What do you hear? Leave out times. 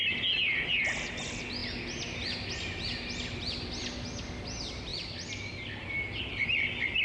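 Songbirds singing in a chorus, many short chirps and trills overlapping.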